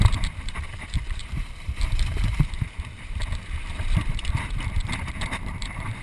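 Mountain bike ridden over a bumpy dirt trail: tyres rolling over dirt and leaf litter, with frequent quick clicks and rattles from the bike over bumps, and wind rumbling on the microphone.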